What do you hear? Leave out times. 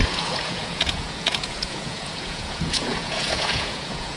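Water sloshing and splashing in a steady hiss, with scattered short knocks.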